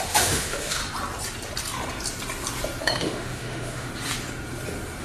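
Kitchen knife clinking against a plate while slicing raw meat: a handful of faint, irregular clinks, one of them ringing briefly.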